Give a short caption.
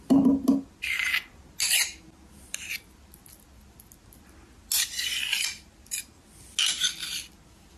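Metal spoons scraping against each other and clinking on a plastic tub and ceramic bowls as thick gravy is scooped and spread, in about seven short bouts with pauses between.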